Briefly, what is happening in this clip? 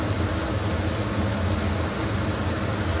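A steady low hum with a hiss over it, under the soft trickle of chai poured from a saucepan through a metal tea strainer into mugs.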